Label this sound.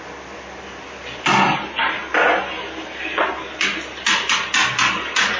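stylus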